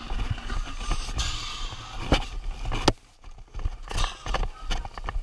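Handling noise from a camera mounted on a marching tuba: knocks, rubs and thumps as the horn is swung and carried. In the second half come sharp clicks at a fairly even pace, like running footsteps on the field.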